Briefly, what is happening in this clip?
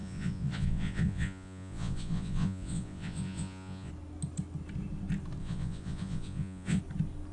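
Computer keyboard and mouse clicks: irregular light tapping and clicking.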